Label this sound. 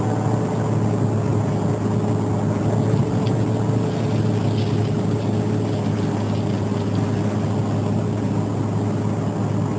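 car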